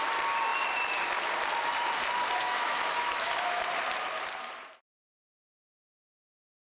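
Audience applauding, a dense steady clapping that fades and cuts off to silence about four and a half seconds in.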